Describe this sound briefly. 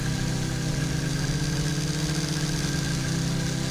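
Quadcopter's four brushless motors (RCX H2214 950KV) spinning 10x4.5-inch propellers, heard from the onboard camera as a loud, steady buzz with several tones.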